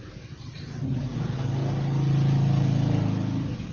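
A passing motor vehicle: a low engine hum that swells from about a second in, is loudest midway, and fades away near the end.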